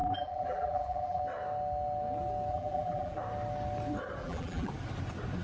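A loud two-note tone held steady for about four seconds, then cutting off abruptly.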